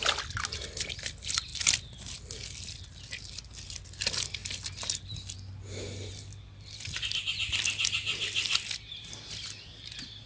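Hands scraping and smoothing wet mud plaster over the rim of a mud-built grill stove, making irregular scratchy, crunchy rubbing sounds. A high, fast trill comes in for about two seconds near the end.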